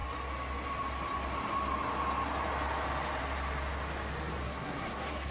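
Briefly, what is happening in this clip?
TER AGC regional multiple unit running close past along the platform: a steady rumble of wheels and running gear.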